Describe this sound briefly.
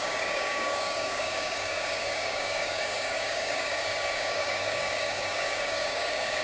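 Hairdryer running steadily, a high motor whine over the rush of blown air, drying out a water-soaked boiler flow sensor.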